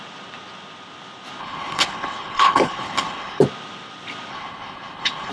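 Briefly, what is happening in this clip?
Hands handling and opening a cardboard trading-card box: scattered sharp clicks and taps of card stock.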